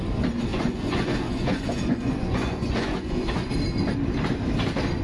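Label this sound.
passing train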